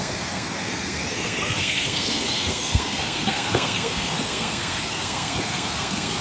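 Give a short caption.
Steady rush of a small rocky stream tumbling in white-water cascades over boulders.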